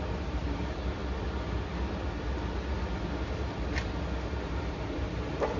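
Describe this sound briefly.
Steady low rumble with four short, light clicks or knocks scattered through it.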